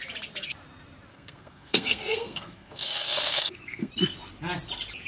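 Small unglazed clay pots being handled: meat packed into one by hand, then a clay lid scraped onto its rim. The scrape is a rough hiss lasting under a second just past the middle, followed by a few light knocks of clay on clay.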